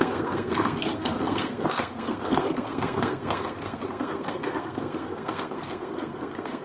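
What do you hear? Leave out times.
Irregular knocking and clattering as the blender jar is handled.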